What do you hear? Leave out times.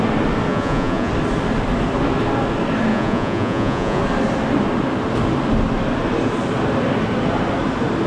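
Steady room noise of a large, echoing jiu-jitsu training hall while pairs grapple on the mats, with muffled voices in it.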